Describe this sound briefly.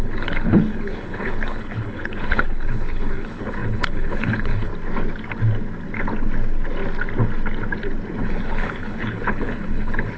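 Sprint kayak under racing pace.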